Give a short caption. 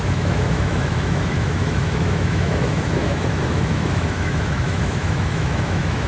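Freight train's covered hopper cars rolling along the rails: a steady low rumble and rushing noise.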